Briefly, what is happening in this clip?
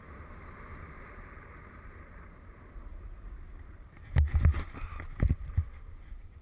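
Snowboard sliding through snow, a hiss that swells and fades as the board turns through groomed snow and fresh powder.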